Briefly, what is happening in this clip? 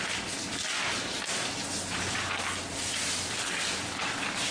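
Sheets of paper rustling, sliding and crinkling as hands press, sweep and gather them across a wooden floor, in uneven swells.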